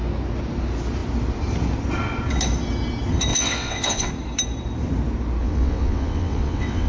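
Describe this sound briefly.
Metal rods and tube offcuts clinking and ringing against each other as they are pulled from a scrap pile.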